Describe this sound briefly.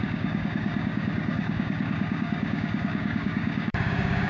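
Kubota RT140 two-wheel tractor's single-cylinder diesel engine running under load as it pulls a fully laden trailer of rice sacks.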